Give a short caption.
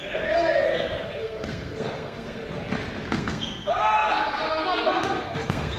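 Futsal match in a gymnasium: players shouting to each other over the thuds of the ball being kicked and bouncing on the wooden floor, all echoing in the hall.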